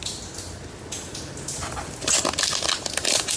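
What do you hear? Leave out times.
Plastic wrapper of a Prizm baseball cello pack being torn open: faint rustling.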